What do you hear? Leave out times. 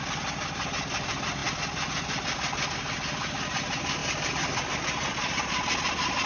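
Homemade band sawmill running and cutting lengthwise through a johar log: a steady, dense machine noise that changes character a few times as the cut goes on.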